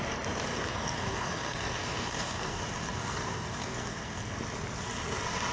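Ribeye steak sizzling in the hot Ninja Foodi after air crisping at 400 degrees, a steady hiss with faint crackle.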